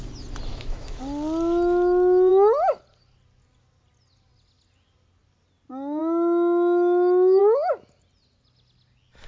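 Two long whoops of a spotted hyena, the second beginning about five and a half seconds in. Each holds a steady low pitch, then sweeps sharply up at the end and cuts off into dead silence. A rustle of wind and grass comes before the first call.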